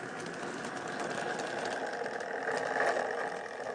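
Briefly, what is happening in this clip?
OO-gauge model train running past on the track.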